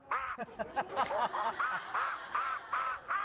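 A man imitating a monkey: a quick run of hooting calls, each rising and falling in pitch, about three a second, with a more jumbled stretch about half a second in.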